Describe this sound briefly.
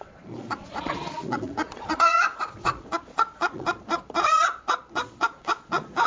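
Domestic hen clucking.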